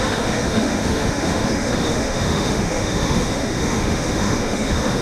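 Handheld gas torch burning steadily as its flame is passed over a plastic pistol brace to flame-treat it. The sound eases a little near the end.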